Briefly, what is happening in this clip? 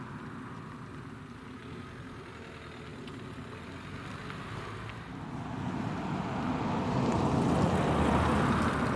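A car passing close by on the road.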